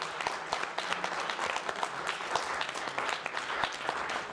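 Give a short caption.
Audience applauding.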